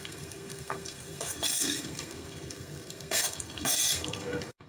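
Cooked rice tipped and scraped out of a steel bowl into a pan of tempering, with about three short scraping, rustling bursts and a couple of light clicks of metal on metal.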